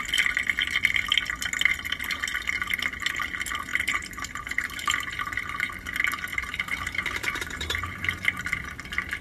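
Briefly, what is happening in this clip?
Brewed coffee dripping from a plastic cone pour-over dripper into the vessel below.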